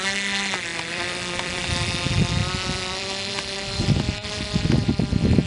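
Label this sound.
model aircraft motor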